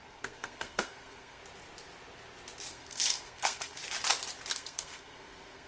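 Basketball trading cards being handled: a few light clicks, then a run of short rustling, sliding sounds as a stack of cards is picked up and riffled through, between about three and five seconds in.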